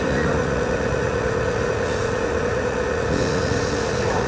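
A steady, unchanging hum with one constant mid-pitched tone.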